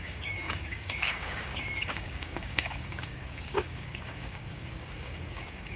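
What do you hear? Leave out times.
Steady high-pitched buzz of insects, with scattered clicks and rustles of the caught walking catfish and the fishing line being handled in dry leaves and undergrowth.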